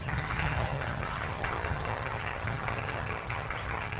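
Audience applauding at the end of a talk: a crowd of hands clapping that breaks out suddenly and goes on steadily.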